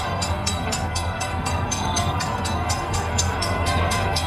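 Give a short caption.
Diesel freight train with an EMD FP9A in the lead passing at low speed, its engines rumbling.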